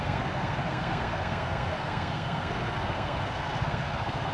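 Steady low rumble and hiss of outdoor background noise, with one short falling chirp at the very start.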